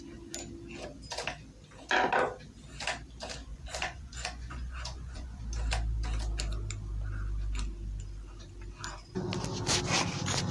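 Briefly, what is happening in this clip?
Small metal clicks, taps and scrapes of hand tools on a sewing machine's handwheel as its retaining bolt is tightened.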